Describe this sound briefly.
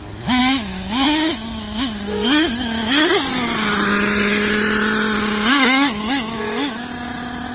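Small nitro (glow-fuel) engine of a 1/8-scale RC truck, idling with a steady buzz and revving up in repeated short throttle bursts, its pitch rising and falling with each blip.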